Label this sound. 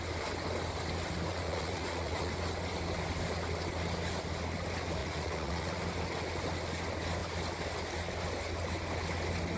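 boat motor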